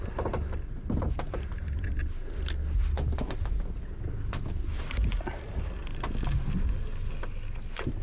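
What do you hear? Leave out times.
Low rumble of a boat at sea.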